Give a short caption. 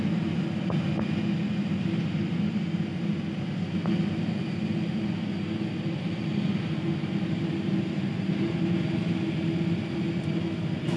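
Steady jet aircraft rumble with a constant droning hum, muffled through terminal window glass, flat in level throughout, with a few sharp clicks scattered through it.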